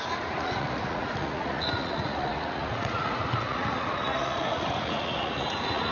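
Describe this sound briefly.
Busy indoor sports hall with several volleyball courts: many voices talking and calling at once, with scattered volleyball hits and repeated short high-pitched sneaker squeaks on the court floors.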